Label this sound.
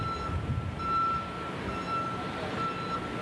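backup alarm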